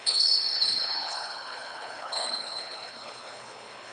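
Referee's whistle blown twice on a basketball court to stop play: a sharp high blast just after the start lasting under a second, then a second, shorter blast a little past two seconds in.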